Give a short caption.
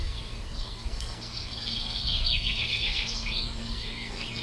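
Songbirds chirping and singing faintly in short repeated phrases over a quiet, steady outdoor background.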